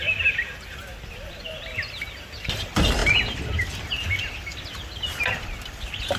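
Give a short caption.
Small birds chirping repeatedly in the background.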